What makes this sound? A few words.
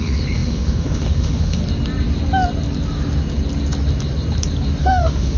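animal call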